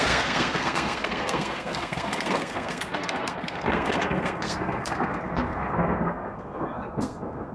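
Thunder from a close lightning strike, loudest at first and rumbling as it slowly dies away, with scattered sharp crackles through the middle.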